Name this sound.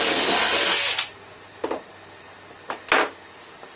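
drill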